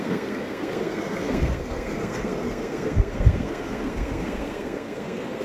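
Fast-flowing river rushing steadily over a gravel bed, with a few brief low bumps about one and a half and three and a half seconds in.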